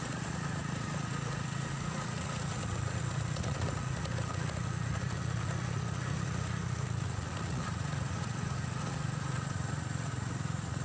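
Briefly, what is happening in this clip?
Motorcycle engine running steadily at low road speed, its pitch shifting slightly up and down.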